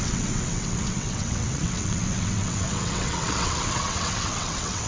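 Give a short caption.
Road traffic.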